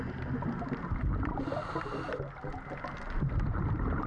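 Underwater ambience picked up by a camera below the surface: a loud, steady low rumble of moving water with scattered crackling clicks, and a brief hiss about two seconds in.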